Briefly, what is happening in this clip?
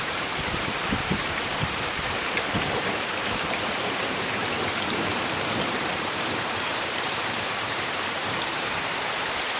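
Steady rain falling in a thunderstorm, an even hiss throughout.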